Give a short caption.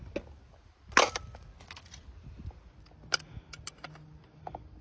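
Hand tools and metal parts clicking and knocking while an old Johnson outboard's powerhead is taken apart.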